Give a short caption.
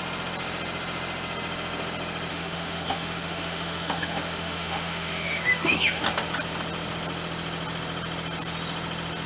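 Small truck engine idling steadily.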